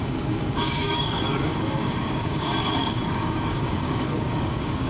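Class 52 'Western' diesel-hydraulic locomotive's twin Maybach engines running with a steady low drone, joined about a second in by high-pitched wheel flange squeal as the train takes a curve.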